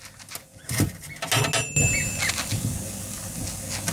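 A microphone pressed against a duck egg in an incubator picks up a few sharp clicks and knocks from about a second in, then a faint short peep from the duckling inside the pipped egg, over a low steady hum.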